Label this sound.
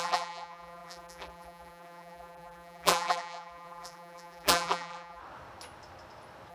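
handgun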